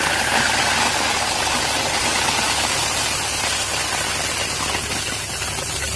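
Drainage gravel pouring in a steady rattling stream from a loader bucket onto a corrugated drain pipe and pop-up emitter, with the machine's engine running underneath as a low hum.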